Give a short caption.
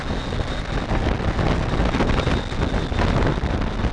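Wind rushing and buffeting over the microphone of a riding motorcycle, with the BMW K1200R Sport's inline-four engine running underneath at a steady cruise.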